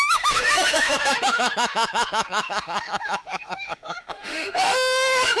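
A man laughing loudly right into the microphone: a fast run of ha-ha bursts, about six a second, ending in one long held cry near the end.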